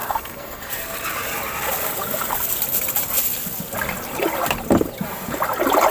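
Water sloshing as someone wades through shallow floodwater in a field, with one sharp knock about four and a half seconds in.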